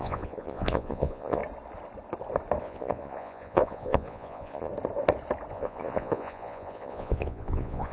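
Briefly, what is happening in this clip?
Sea water sloshing, gurgling and splashing around a half-submerged camera housing, with irregular knocks, sounding muffled as the microphone dips in and out of the water.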